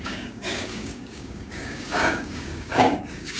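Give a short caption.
A man breathing hard in short, heavy breaths.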